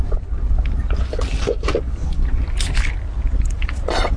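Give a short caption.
Plastic bubble tea cups being handled and opened over a glass bowl of black rice: many sharp clicks and crackles.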